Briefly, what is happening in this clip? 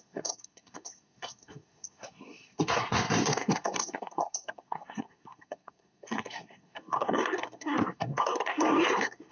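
A cardboard box being opened by hand: scattered knocks and taps on the cardboard.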